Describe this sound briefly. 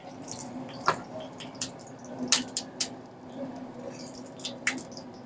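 Potato pancakes frying in hot oil in a pan.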